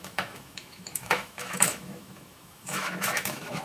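Small metal hotend parts clicking and tapping as they are handled and test-fitted, a steel thermal tube against an aluminium cooling bar, followed about three seconds in by a second of scraping handling noise.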